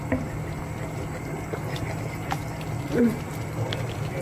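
Thick chicken rice porridge (lugaw) simmering in a pan, with soft bubbling and a few short pops as bubbles burst through the thick surface.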